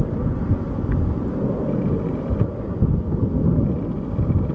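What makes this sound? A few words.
jet engine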